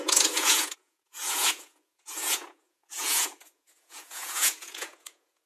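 A freshly sharpened steel knife slicing through sheets of paper in about six short separate cuts with brief pauses between: a paper test of how sharp the edge is.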